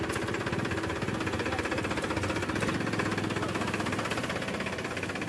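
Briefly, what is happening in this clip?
Powertrac Euro 50 tractor's three-cylinder diesel engine running steadily as the tractor drives along, towing a thresher.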